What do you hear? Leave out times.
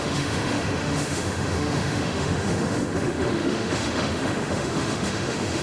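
Freight cars of a manifest train rolling past close by: a steady rumble and clatter of steel wheels on the rails, with thin squealing tones from the wheels running through it.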